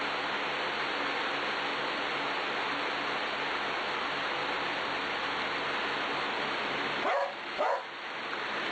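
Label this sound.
dog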